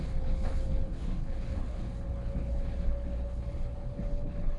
Tongluo Township, Miaoli County - Local Train
from Miaoli Station to Tongluo Station, Zoom H4n+ Soundman OKM II